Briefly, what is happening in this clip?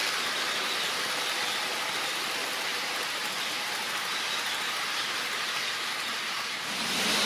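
HO scale model freight trains running.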